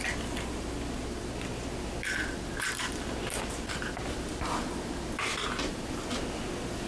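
Eggshells cracking as eggs are broken open by hand into a bowl: a handful of short, separate cracks and crunches, the sharpest about five seconds in.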